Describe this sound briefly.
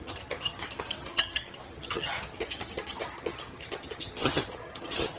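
A person slurping and chewing noodles, with chopsticks clicking against a plate now and then.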